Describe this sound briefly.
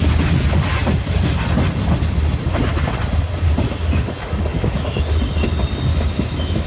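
Regional passenger train running slowly into a station, heard from the train itself: a steady low rumble of wheels on rail with scattered clicks over joints and points.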